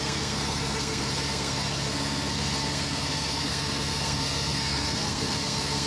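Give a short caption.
Mobile milking parlor's vacuum pump running steadily during the washing cycle: an even, unchanging hum with hiss over it.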